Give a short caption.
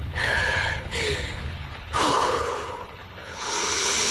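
A woman breathing shakily in distress.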